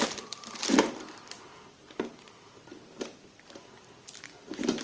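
Plastic toilet cistern being handled and set down, giving a few scattered light knocks and clicks of plastic as a rubber washer and outlet fitting are pushed onto its base.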